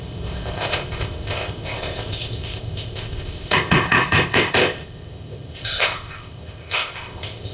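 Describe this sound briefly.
Measuring spoon and spice jar clinking as dried cilantro is measured out and tipped into the skillet.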